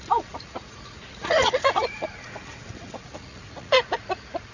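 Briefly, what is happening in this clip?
Chickens clucking and squawking as they are chased around their pen.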